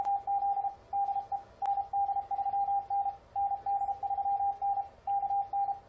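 Morse code (CW) keyed by fldigi through an Icom IC-7300, sent at a steady speed on a single pitch. It spells the reply to a CQ call: "AA6MZ DE ND3N ND3N KN".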